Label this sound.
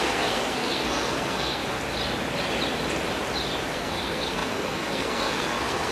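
outdoor ambience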